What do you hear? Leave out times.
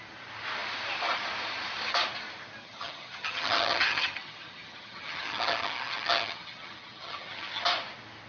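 Repeated metal clanks and rattles over swells of rushing noise, as vehicles drive over a ferry's steel loading ramp and deck.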